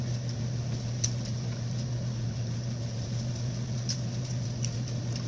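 A steady low machine hum, with a few faint clicks.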